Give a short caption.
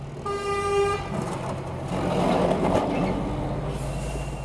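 Car engine running steadily while driving through town traffic.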